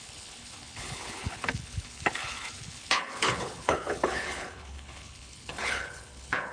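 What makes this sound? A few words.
frying onions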